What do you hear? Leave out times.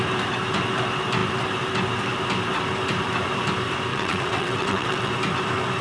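Electric-motor-driven line shaft with leather belts running over its pulleys: a steady mechanical hum holding one constant tone, with a light, regular ticking.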